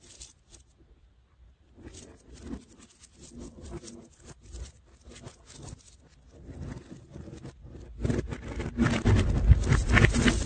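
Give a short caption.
Small neodymium ball magnets clicking and snapping together as strands of them are laid and pressed onto stacked layers of balls.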